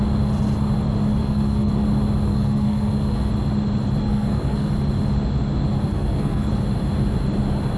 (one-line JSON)
{"title": "mt. bonnell, Austin, tx, night time", "date": "2010-07-18 21:31:00", "description": "Top of Mt. Bonnell, Austin, Tx. Overlooking river. Field, Nature.", "latitude": "30.32", "longitude": "-97.77", "altitude": "205", "timezone": "America/Chicago"}